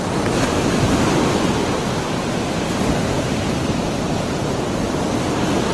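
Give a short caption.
Small Baltic Sea waves breaking and washing up a sandy beach.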